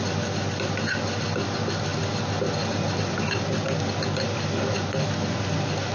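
Black spatula stirring shallots and grated coconut in a nonstick frying pan: faint, irregular light ticks and scrapes against the pan.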